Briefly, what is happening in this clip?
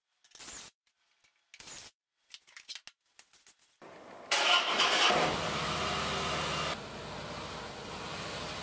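Short, separate strokes of a sanding sponge rubbing across pine boards.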